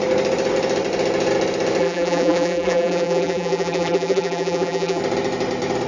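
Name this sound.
dirt bike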